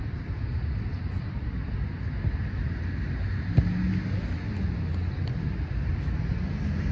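Steady low outdoor rumble, with a single sharp click about four seconds in.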